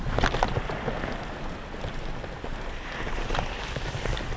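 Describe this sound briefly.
Bicycle tyres crunching over sand and dried seaweed, with a steady crackle and scattered sharp clicks and rattles from the bike.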